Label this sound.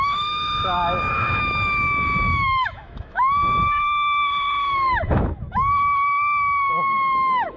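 screaming person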